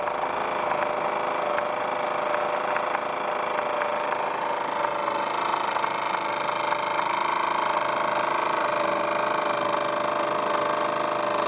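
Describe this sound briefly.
TVR1A twin-cylinder model steam engine running steadily under steam from its boiler, a continuous mechanical running sound with hiss, its pitch shifting slightly a couple of times.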